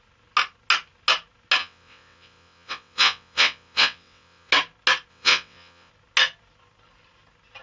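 Small hammer tapping on a sheet-metal carnyx section: about a dozen sharp metallic knocks in short groups of three or four, with brief pauses between, stopping about six seconds in.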